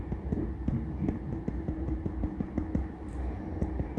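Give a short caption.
A technical pen's fine metal nib tapping dots onto paper while stippling.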